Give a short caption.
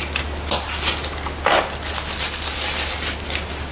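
Packaging being handled while a small power bank is unboxed: cardboard box and plastic tray rustling, with scattered light clicks and knocks.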